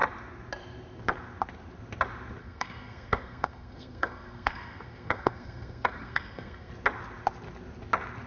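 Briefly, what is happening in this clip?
Table tennis rally.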